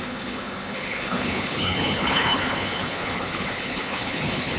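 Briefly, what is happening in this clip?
TCM-MC160 hydraulic scrap metal baler running: a steady machine drone with a thin high whine from the hydraulic system as its cylinder swings the hinged lid closed over the press box.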